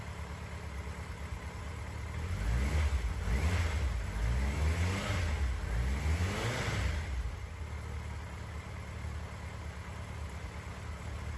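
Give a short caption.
2006 Kawasaki Zephyr 1100's air-cooled inline-four engine idling steadily.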